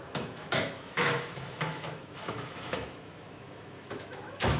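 An oven dish knocking and clattering against the oven rack as it is pushed in, several sharp knocks over a couple of seconds. Then the oven door bangs shut about four and a half seconds in, the loudest knock, with a short low ring after it.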